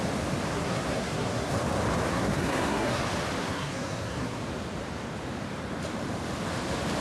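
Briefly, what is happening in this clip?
Ocean surf.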